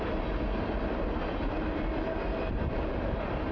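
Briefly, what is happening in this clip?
Long freight train of autoracks and mixed cars rolling past, a steady rumble of steel wheels on the rails.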